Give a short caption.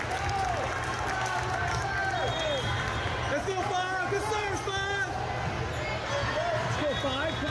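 Indoor volleyball gym ambience: continuous chatter and calls from players and spectators, with volleyballs being hit and bouncing on the court floor. A steady low hum runs underneath, and short high-pitched chirps come every so often.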